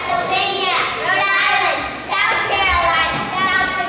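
Young children talking and chattering, several high voices overlapping.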